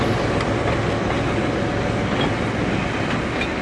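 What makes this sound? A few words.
train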